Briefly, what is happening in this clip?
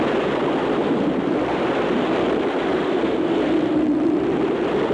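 Wind howling.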